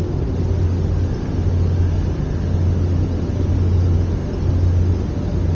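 Steady low mechanical rumble, an unbroken low hum with an even hiss of background noise over it and no distinct events.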